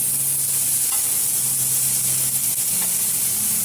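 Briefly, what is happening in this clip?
Chopped vegetables (onion, peas, capsicum and tomato) sizzling in oil in a non-stick pan while being stirred with a wooden spatula, the tomatoes cooking down with salt.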